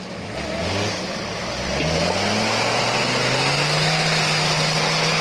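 Off-road 4x4's engine revving hard, its pitch climbing over about two seconds and then held at high revs, with a loud hiss of tyres spinning and flinging mud.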